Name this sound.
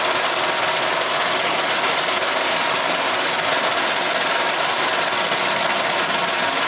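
lathe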